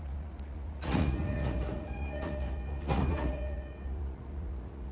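Passenger doors of an E231-series electric commuter car opening at a station stop: a sharp hiss of air about half a second in and again about two seconds later, with a door chime sounding between them. Under it is the steady low hum of the standing train.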